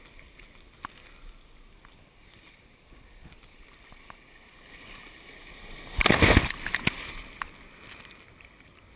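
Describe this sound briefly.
Sea water sloshing around a camera held at the surface among ocean waves, with about five loud splashes as waves wash over it.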